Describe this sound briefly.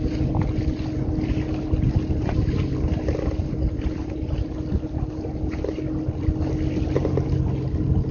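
A boat's motor running steadily with a constant hum over a low rumble, with some wind and water noise.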